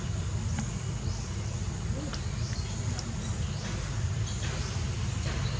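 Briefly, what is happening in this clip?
Outdoor ambience: a steady low rumble under a faint even hiss, with a few soft rustles or taps scattered through and no clear animal calls.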